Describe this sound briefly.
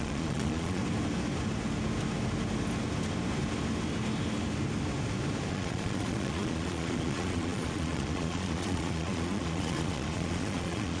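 Steady road and engine noise inside a moving car's cabin: tyre rumble and engine drone at a constant level.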